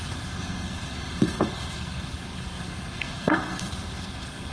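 Small square wooden block knocking down onto a wooden board. There is a light double knock about one and a half seconds in and a louder single knock about three and a half seconds in.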